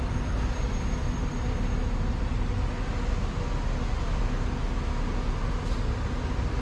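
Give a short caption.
City street traffic with buses and cars running, a steady low rumble.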